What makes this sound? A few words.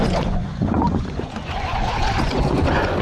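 kayak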